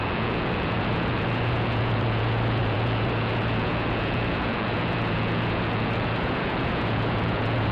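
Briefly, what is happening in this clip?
Electric RC glider's motor and propeller running at steady power, heard from on board: a loud, dense rushing noise with a constant high whine and a low steady hum.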